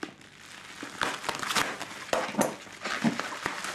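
Plastic wrap and bubble wrap crinkling and crackling as a package is torn and pulled open by hand, in irregular bursts that get louder about a second in.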